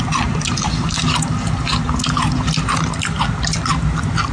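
Someone chewing a crisp dried jackfruit chip close to the microphone, with irregular sharp crunches several times a second.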